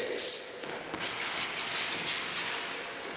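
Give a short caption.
Sneakered feet stepping, kicking and scuffing on a hardwood floor in Charleston steps, over a steady hiss.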